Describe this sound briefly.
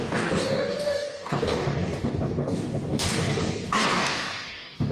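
Ball hockey being played on a gym's wooden floor: repeated sharp clacks and thuds of sticks and the ball against the floor, echoing in the large hall, with players' voices calling out indistinctly.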